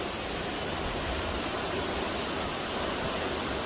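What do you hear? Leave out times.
Steady rush of a waterfall pouring into its plunge pool, an even roar of water with no pitch.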